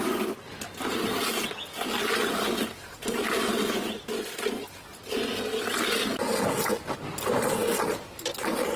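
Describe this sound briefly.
Cow being milked by hand into a steel pail.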